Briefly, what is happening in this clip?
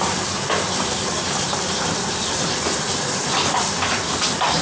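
Kitchen tap left running with a steady hiss, being run to let its very hot water clear to cold. Several short clicks and knocks of plastic berry punnets being handled sound over it.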